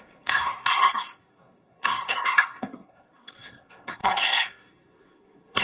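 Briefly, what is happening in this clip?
Metal striking metal while the steel parts of a rice threshing machine are worked on.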